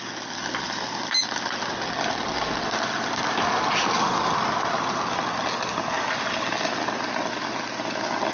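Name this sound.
solid fuel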